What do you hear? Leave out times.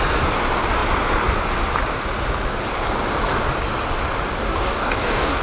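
Gulf of Mexico waves washing onto a sandy beach, a steady rush of surf that gently swells and eases, with wind rumbling on the microphone.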